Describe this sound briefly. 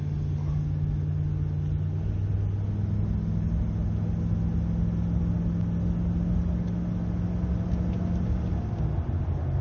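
Dodge Ram 1500 pickup engine and automatic transmission heard from inside the cab while driving.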